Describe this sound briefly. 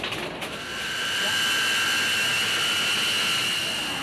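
A few knocks of cargo being handled.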